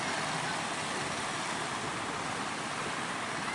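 Steady rush of breaking surf, with the engines of motorised outrigger fishing boats running underneath as they come in through the waves.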